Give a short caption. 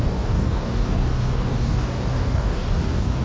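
Steady rush of falling water from a waterfall. The noise is even throughout.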